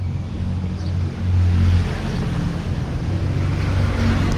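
Street traffic: a steady low engine hum, with a passing vehicle's noise swelling about one and a half seconds in and fading again near the end.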